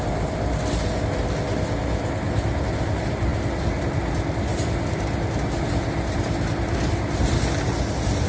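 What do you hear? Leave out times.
Scania L94 Omnicity bus's diesel engine heard from inside the saloon. It idles steadily.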